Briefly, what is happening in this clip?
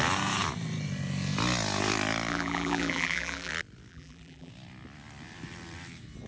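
Pit bike's four-stroke single-cylinder engine revving up and backing off again and again as it is ridden round a dirt track, the pitch climbing through each gear and dropping between.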